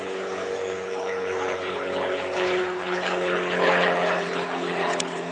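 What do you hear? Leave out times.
Light propeller aircraft's piston engine flying overhead, a steady drone with several pitched engine tones.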